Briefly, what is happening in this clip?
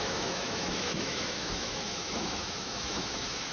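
GWR steam tank locomotives hissing steam as they haul a train of coaches out.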